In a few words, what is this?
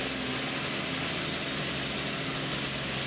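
truck engine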